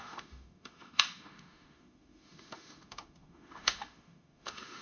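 Irregular small clicks and light taps of hard plastic and metal parts and tools being handled while reassembling a micro RC crawler, the two loudest about a second in and just before four seconds.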